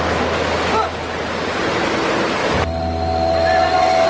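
Churning river water and splashing under a low steady drone; a little under three seconds in the sound changes abruptly and the drone starts again.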